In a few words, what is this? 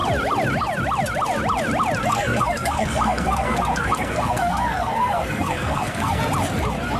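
siren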